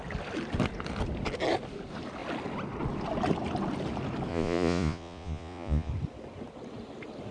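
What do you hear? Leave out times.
Sea water splashing and washing over rocks as a very large fish is handled and dragged at the water's edge. Wind rumbles on the microphone, with a few sharp knocks.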